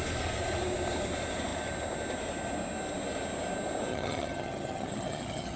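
VIA Rail passenger train passing close by: the GE P42DC diesel locomotive's engine rumbling as it goes past at the start, then the steady rumble and clatter of the passenger coaches' wheels on the rails.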